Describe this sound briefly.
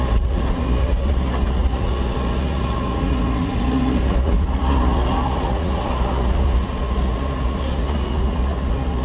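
Cat 316E hydraulic excavator running steadily under load, heard from inside the cab: the diesel engine's low drone with the hydraulics working as the bucket digs and the upper swings.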